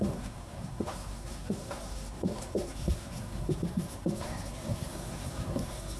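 Marker writing on a whiteboard: an irregular scatter of short taps and brief squeaks as the strokes are drawn.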